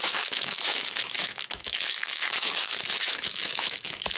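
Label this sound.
card pack wrapper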